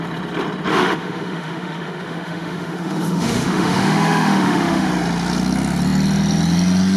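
UAZ off-roader's engine pulling hard up a steep dirt slope. It runs steadily at first, with two short knocks near the start. From about three seconds in it revs harder, its pitch rising and falling, then climbs and holds high near the end.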